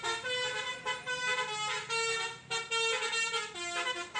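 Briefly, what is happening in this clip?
A bus's multi-tone 'basuri' telolet horn playing a tune: a quick, loud run of distinct notes, one after another.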